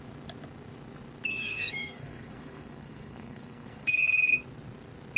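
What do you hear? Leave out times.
FPV quadcopter powering up on its battery: the ESCs play a quick run of startup notes through the motors.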